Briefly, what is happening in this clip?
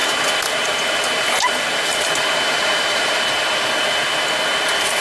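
Paintbrush dabbing and stroking oil paint onto a canvas panel: soft scratchy strokes and light ticks over a steady hiss.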